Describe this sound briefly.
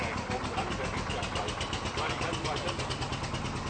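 An idling engine beating fast and evenly, with a crowd's voices around it.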